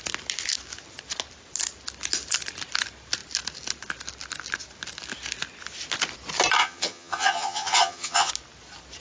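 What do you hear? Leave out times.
Clear plastic sleeves and packaging rustling and crinkling in bursts as hands handle sticker sheets and cards.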